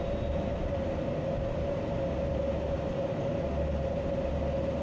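Steady mechanical hum of room background noise, with a constant mid-pitched tone and a low rumble underneath.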